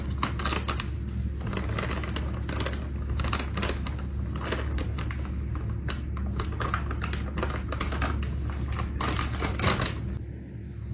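A plastic food packet crinkling and crackling in the hands as it is handled and opened: a dense, irregular run of crisp crackles that stops near the end.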